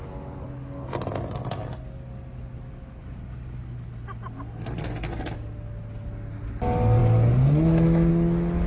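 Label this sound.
car engine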